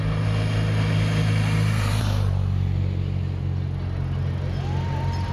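Motorcycle engine running steadily as it approaches along the road, its low note shifting about halfway through. About four seconds in, a high tone rises and then holds steady.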